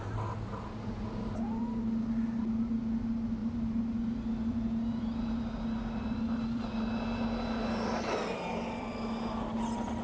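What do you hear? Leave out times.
Large electric RC buggy driving past.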